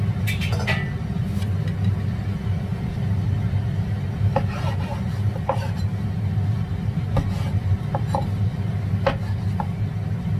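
Cleaver cutting through a fried minced-fish patty, its blade knocking on a bamboo cutting board several times at uneven intervals, the loudest knock near the end, over a steady low hum.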